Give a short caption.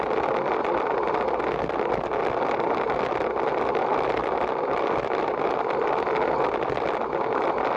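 Steady rushing of wind and tyre noise on a camera riding along with a bicycle road race, even and unbroken.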